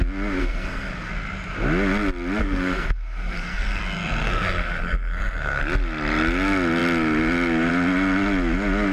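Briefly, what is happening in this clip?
A motocross dirt bike's engine racing around a track, heard from the rider's own bike, its revs rising and falling again and again as the rider shifts and works the throttle through turns, with several brief drops where the throttle is shut off. A steady rush of wind and track noise runs underneath.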